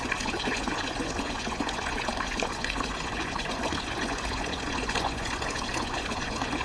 Frauenplan, Weimar, Deutschland - fountain and distant drone
Weimar, small fountain at Frauenplan square. Also a distant drone of unclear origin can be heard.
(Sony PCM D50)
Weimar, Germany, 27 January 2016